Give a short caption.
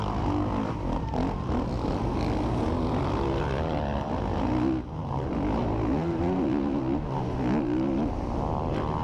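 Motocross dirt bike engine revving hard, its pitch rising again and again as the rider accelerates through the gears and dropping between, over a steady rush of wind and rumble from the rough track, heard from a helmet-mounted camera.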